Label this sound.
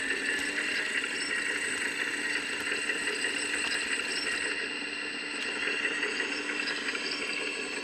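RC excavator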